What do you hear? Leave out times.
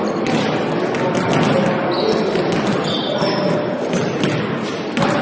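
Basketball game play on an indoor court: a ball bouncing repeatedly on the floor among sharp knocks, with a few brief high squeaks and a steady background of voices.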